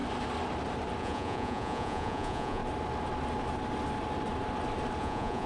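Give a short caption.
A Claas tractor pulling a grain trailer drives across the field with its engine running steadily.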